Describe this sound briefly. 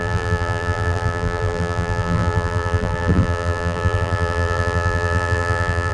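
SRT QSY-class diesel-electric locomotive running close by: a steady low engine rumble with a steady whine at several pitches over it, unchanged throughout.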